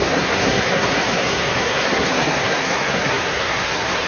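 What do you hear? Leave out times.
Steady rain hiss.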